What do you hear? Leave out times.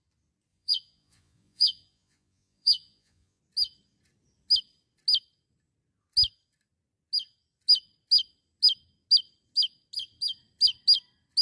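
Javan tesia calling.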